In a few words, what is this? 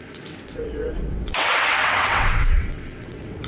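carbine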